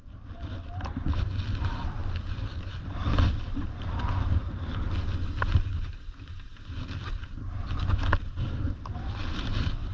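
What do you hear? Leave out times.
Skis hissing and scraping through snow on a steep descent, under a steady low rumble of wind on the microphone.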